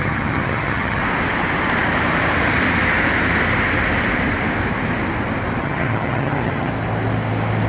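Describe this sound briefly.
Vintage wooden-bodied electric tram running on curved track, its steel wheels squealing against the rails, with clattering over the rail joints.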